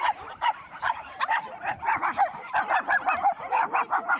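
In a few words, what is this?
dog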